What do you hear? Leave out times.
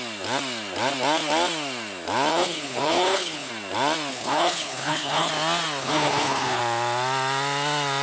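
Husqvarna 450e Rancher 50cc two-stroke chainsaw cutting through a felled log, its engine revving up and sagging in pitch again and again as the chain bites.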